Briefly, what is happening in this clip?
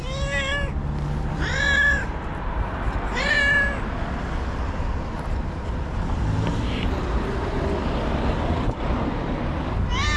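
White stray cat meowing.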